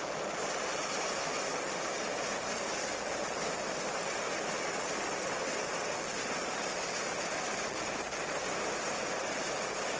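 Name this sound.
helicopter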